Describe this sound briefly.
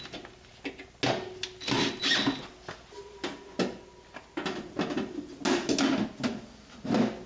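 Sheet-steel wireway covers being fitted and pushed into place by hand: a run of metal clanks, knocks and scrapes, some hits leaving a short metallic ring.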